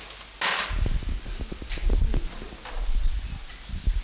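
Microphone handling noise: a sharp click a little over half a second in, then a run of low thumps, knocks and rumbling.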